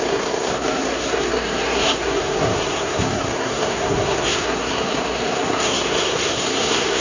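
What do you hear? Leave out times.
Compressed air blowing in a loud, steady hiss with a hum beneath it, directed onto a heat-gun-warmed dent in a steel garage door panel to cool it quickly so the metal pops back out.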